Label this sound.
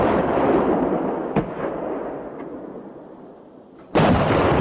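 autocannon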